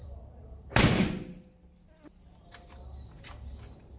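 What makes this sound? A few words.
air rifle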